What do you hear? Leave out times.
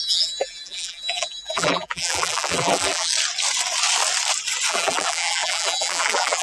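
Bubble wrap and a plastic bag crinkling and crunching as they are handled and pulled off a boxed toy, with many irregular sharp crackles.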